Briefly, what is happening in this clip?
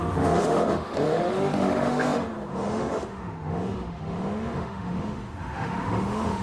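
Pontiac G8 doing donuts.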